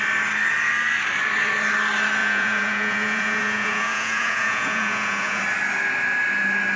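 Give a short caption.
Engine of construction-site machinery running steadily at a constant speed, a low hum with a high whine over it.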